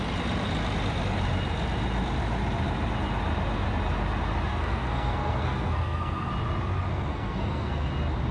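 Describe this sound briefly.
Large diesel engine of heavy farm machinery running steadily.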